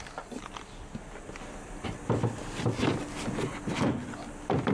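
Knocks and bumps of things being handled in an open car trunk: a handful of short, sharp knocks, clustered in the second half.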